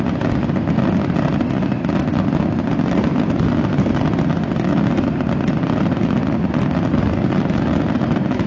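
Dense, continuous barrage of aerial fireworks: the bangs and crackles of many bursting shells run together into a steady, loud rumble with no gaps.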